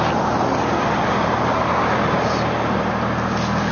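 Road traffic noise: a steady rush of tyres and engines from vehicles on the road beside the bridge.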